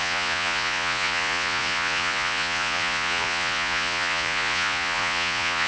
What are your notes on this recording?
Fontanna Mariensztacka, Ulica Marjensztat, Garbarska, Warszawa